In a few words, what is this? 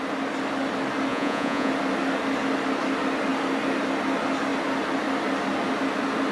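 computer fan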